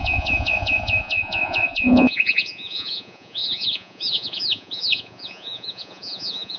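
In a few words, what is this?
chick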